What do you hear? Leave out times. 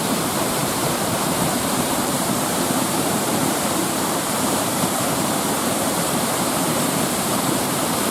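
Man-made irrigation waterfall pouring down a rock face onto boulders: a steady, loud rush of falling water with a strong hiss of spray.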